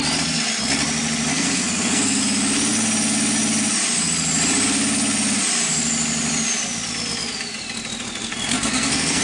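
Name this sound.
diesel engine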